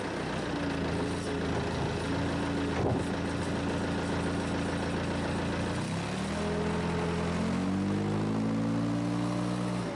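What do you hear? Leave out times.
Volvo BM 642 wheel loader's diesel engine running under way.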